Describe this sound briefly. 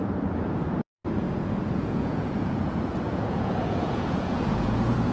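Road traffic: cars driving by on a busy road.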